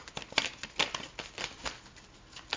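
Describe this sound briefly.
A deck of tarot cards being shuffled by hand, giving irregular quick flicks and slaps of card on card.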